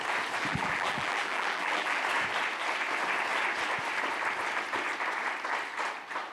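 Audience applauding, steady and full, then fading out near the end.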